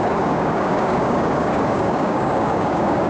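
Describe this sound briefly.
Steady cabin noise of a Boeing 777-300ER in flight: an even rushing hum with no distinct events.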